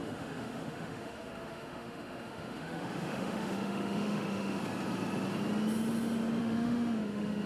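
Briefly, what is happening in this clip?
Fendt 936 Vario tractor's six-cylinder diesel engine working hard, pulling a deep plough.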